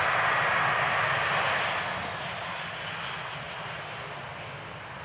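Jet airliner's engines passing close by, a loud rush with a high whine that falls slightly in pitch, then fading away from about one and a half seconds in as the aircraft moves off.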